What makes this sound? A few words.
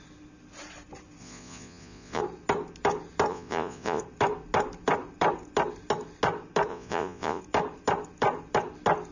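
adze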